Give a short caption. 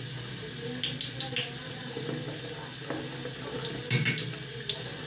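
A tap running steadily into a bathroom sink.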